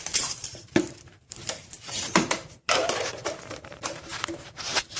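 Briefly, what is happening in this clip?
Rustling and scraping handling noise with scattered sharp knocks, like hard plastic toys being handled and knocked together.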